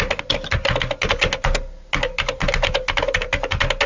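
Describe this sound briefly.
Typing on a computer keyboard.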